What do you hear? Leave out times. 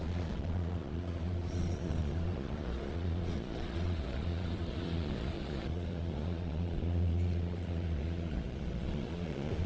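Outboard motor running steadily, pushing a small boat at trolling speed, with water rushing past the hull and wind buffeting the microphone.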